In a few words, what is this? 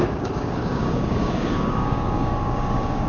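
hose spray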